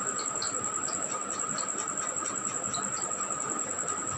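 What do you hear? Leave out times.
Hot cooking oil in a kadhai crackling faintly with scattered small ticks over a steady hiss.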